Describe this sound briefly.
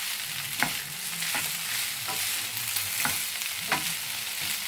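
Cooked rice sizzling in a hot frying pan as it is stir-fried with a spatula and a wooden spoon. A steady frying hiss runs under frequent, irregular clicks and scrapes of the utensils against the pan.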